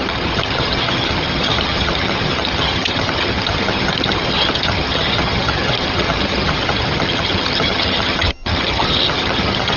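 Steady hiss from a Bushnell trail camera's microphone, with faint even ticking about three or four times a second and one sharp click about three seconds in. The sound cuts out briefly near the end, at the break between two of the camera's recordings.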